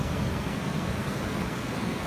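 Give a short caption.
Ocean surf breaking and washing up the beach: a steady, even wash of noise.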